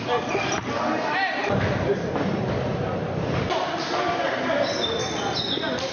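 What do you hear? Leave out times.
Basketball bouncing on a hardwood gym court during play, with players' voices calling out, all echoing in a large gym hall.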